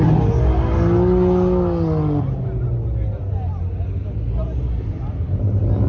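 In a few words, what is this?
car horn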